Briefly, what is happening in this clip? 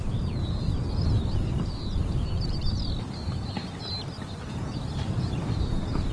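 Small bush birds twittering, with many short high chirps throughout, over occasional footsteps on a rocky trail and a low steady rumble.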